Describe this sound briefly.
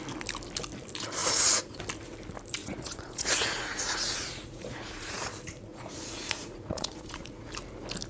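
Two people eating rice and curry by hand, close-miked: chewing and mouth smacks with fingers working the food on steel plates, heard as a run of short, irregular clicks and smacks.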